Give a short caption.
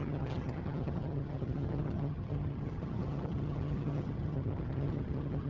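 Wind buffeting the microphone of a car moving at speed, with steady road and tyre noise underneath.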